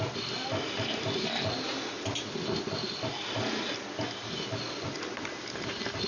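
English bulldog puppy breathing noisily while dozing, snuffling breaths about twice a second. A sharp click comes about two seconds in.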